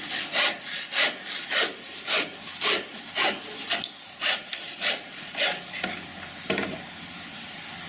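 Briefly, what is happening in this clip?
Hand saw cutting through scrap timber on a sawhorse.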